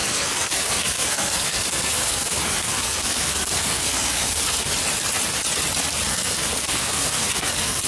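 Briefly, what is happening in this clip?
A steady, dense patter of volcanic lapilli and ash falling like rain onto cars and pavement, made up of countless small ticks.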